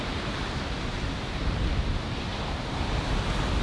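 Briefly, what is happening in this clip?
Ocean surf breaking and washing ashore in a steady rush, with wind buffeting the microphone at times.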